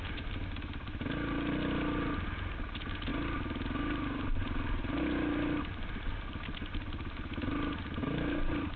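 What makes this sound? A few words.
dirt bike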